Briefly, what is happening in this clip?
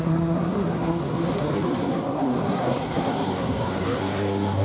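Steady jet engine noise from a Garuda Indonesia CRJ1000 regional jet's twin rear-mounted turbofans as it moves along the rain-soaked runway.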